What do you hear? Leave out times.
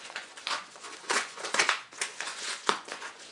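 Yellow padded paper mailer being cut open with a snap-off utility knife: paper crinkling and scraping in a run of irregular strokes.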